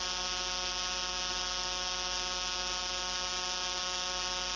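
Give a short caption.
Steady electrical hum with a constant hiss, unchanging, with no other sound.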